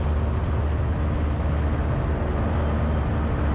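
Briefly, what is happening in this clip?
Piper PA-18 Super Cub floatplane's 150-horsepower four-cylinder engine and propeller droning steadily in cruise, with wind noise over a camera mounted outside the airframe.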